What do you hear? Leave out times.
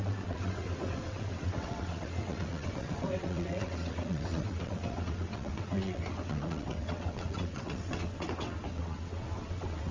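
Boat lift of a dark-ride flume hauling a boat up its incline: a steady low mechanical hum with dense, rapid clattering from the lift.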